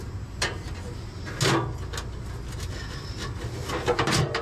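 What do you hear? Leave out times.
Sheet metal of a discarded small appliance clanking and rattling as it is pulled apart by hand: scattered sharp knocks and clatters, in several quick clusters, over a steady low hum.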